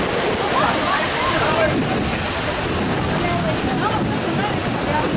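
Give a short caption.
Steady rushing noise of the Niagara River rapids far below, mixed with wind on the microphone. Faint voices talk in the background.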